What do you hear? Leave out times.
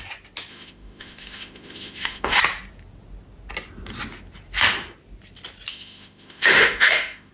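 Hard Kydex knife-sheath parts being handled: about a dozen sharp plastic clicks and knocks at uneven intervals, as the sheath pieces and mounts are snapped apart and together and the knives click in and out of their Kydex.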